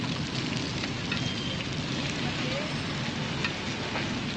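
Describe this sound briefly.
Steady hiss and scattered small crackles of a street cooking stall: a charcoal fire under cast pans of num kruok (Khmer coconut rice cakes) as they cook.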